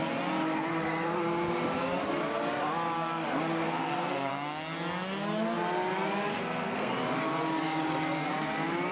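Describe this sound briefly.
Several radio-controlled model racing cars lapping a track together, their small high-revving motors whining up and down in pitch as they accelerate and slow through the corners, many of them overlapping at once.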